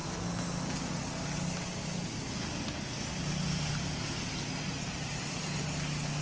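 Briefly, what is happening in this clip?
Steady low hum of an idling motor vehicle engine over general street noise.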